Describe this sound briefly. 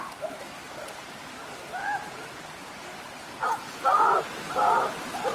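Steady rush of a shallow, rocky stream.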